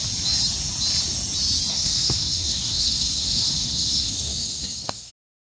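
Steady high-pitched insect chorus with a pulsing upper layer, over a low rumble. It cuts off abruptly about five seconds in.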